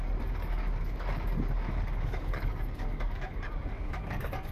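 Lorry driving slowly along a bumpy gravel track, heard from inside the cab: the engine running under a steady low rumble, with the cab clattering and rattling over the rough ground.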